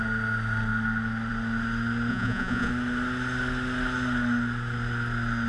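Twin electric motors of a TwinStar model plane, heard from its onboard camera: a steady, loud drone with a whine on top, its pitch rising slowly toward the end and easing back as the throttle changes, with wind rushing over the microphone.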